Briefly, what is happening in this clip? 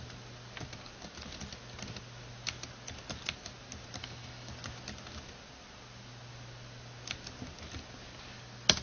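Typing on a computer keyboard: irregular key clicks in short runs.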